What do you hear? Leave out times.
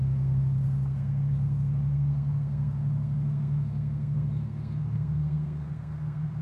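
Engine idling steadily, a continuous low hum.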